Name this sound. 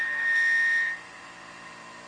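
CNC mill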